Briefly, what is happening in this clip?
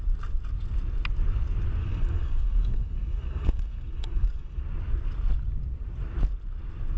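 Mountain bike ridden fast down a dirt trail, heard from an action camera on the rider: a heavy rumble of wind on the microphone and tyres on dirt, broken by sharp clacks and rattles of the bike over bumps.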